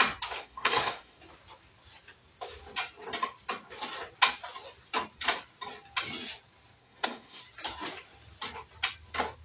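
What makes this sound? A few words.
cooking utensil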